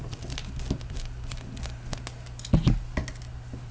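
Handling noise from opening a Soviet DP-5A Geiger counter's case: light clicks and scrapes of a hand and screwdriver on the housing, with a couple of heavier knocks about two and a half seconds in. A steady low hum runs underneath.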